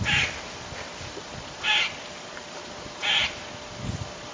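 A bird calling in the woods: four short calls, evenly spaced about a second and a half apart, the last right at the end.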